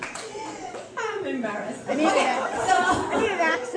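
Several people laughing and chattering together, the voices getting louder about a second in.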